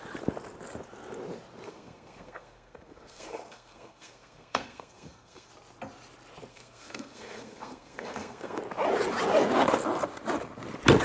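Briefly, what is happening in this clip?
Canvas soft-top fabric rustling and scraping as it is handled and pulled over a Jeep's top frame, with a few light clicks.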